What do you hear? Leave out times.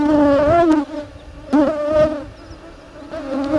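A flying insect buzzing, its hum swelling and fading in repeated passes with the pitch wavering up and down.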